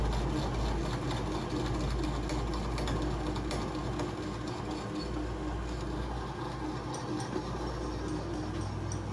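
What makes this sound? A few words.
lathe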